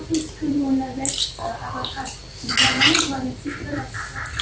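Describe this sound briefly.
Knife and fork clinking on a plate as fish is cut.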